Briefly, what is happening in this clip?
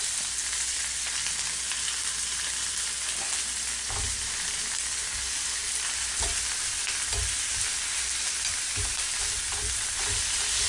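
Raw pork belly strips sizzling in a hot frying pan: a light click or two.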